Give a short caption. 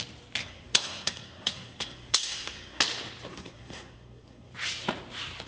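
Hands slapping and trapping against a partner's forearms in a karate hand-trapping drill, the gi sleeves snapping with each move.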